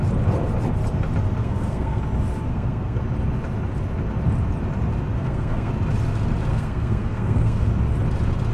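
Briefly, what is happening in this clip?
Electric commuter train running, heard from inside the carriage.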